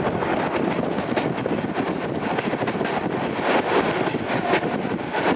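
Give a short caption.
ER2T electric train running along the line, heard from on board: a steady rumble of the running gear with wheels clicking and clattering over the rails.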